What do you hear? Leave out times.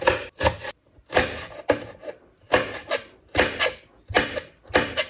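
Kitchen knife cutting red bell pepper on a wooden cutting board. It comes in runs of quick strokes with short silent gaps between them, and later in spaced single chops.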